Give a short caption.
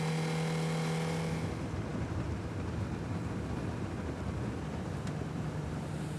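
Jet boat's Yamaha 65 outboard running under way.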